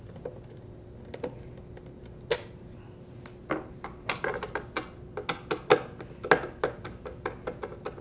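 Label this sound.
screwdriver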